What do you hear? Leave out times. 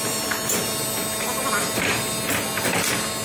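Folding mobile stage being unfolded and set up: knocks and clatter from its aluminium-edged deck, folding legs and casters.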